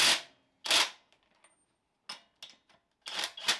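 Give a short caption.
Cordless impact wrench hammering wheel nuts tight on a mounted wheel, in short loud bursts.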